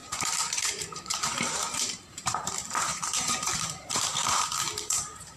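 Pomfret pieces being mixed by hand with spice masala in a stainless-steel bowl: irregular squishes and light clicks of fish and fingers handling the coated pieces, dying away about five seconds in.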